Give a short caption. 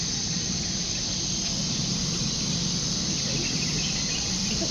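Steady, unbroken high-pitched drone of a tropical forest insect chorus.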